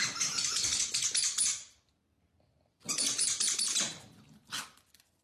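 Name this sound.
dog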